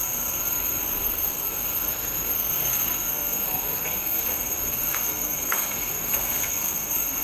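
Hands squishing sliced potato through a thick gram-flour and egg batter in a bowl, faint and soft, with a few light clicks against the bowl about two and a half, four and a half and five and a half seconds in. A steady high-pitched electrical whine runs underneath.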